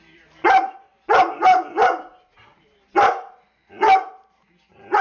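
A dog barking seven times at a snowman decoration: one bark, then three in quick succession, then three more spaced about a second apart.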